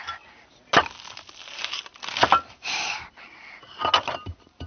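Loose fired-clay bricks being lifted and set down on other bricks: two sharp clacks about one and two and a half seconds in, a short scrape, then a few lighter knocks near the end.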